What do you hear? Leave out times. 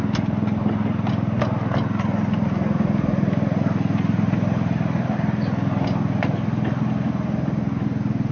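Petrol engine of a 7¼-inch gauge petrol-hydraulic miniature locomotive running steadily, heard from the train behind it.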